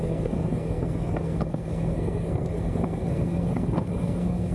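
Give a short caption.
Maxi-scooter engine running at a steady cruise, with wind and road noise. The engine note holds steady.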